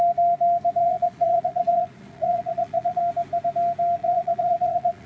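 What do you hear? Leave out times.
Amateur radio Morse code (CW) signal on the 160-metre band, heard through a receiver as a keyed tone of about 700 Hz beeping out dots and dashes.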